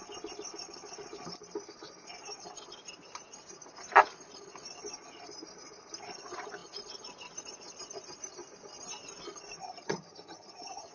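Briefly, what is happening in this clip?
Steel chef knife being worked on a guided sharpening system.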